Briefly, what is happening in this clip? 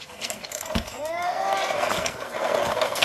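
Shovel and pick work in stony soil: irregular knocks and scrapes, under drawn-out calls.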